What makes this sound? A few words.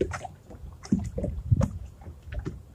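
water lapping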